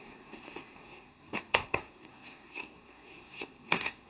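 Tarot cards being handled and shuffled, giving a few short, sharp card flicks and slaps: a cluster about one and a half seconds in and a few more near the end.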